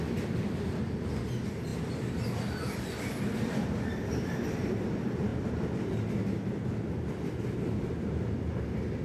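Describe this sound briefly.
Freight train of sliding-wall wagons rolling past at speed.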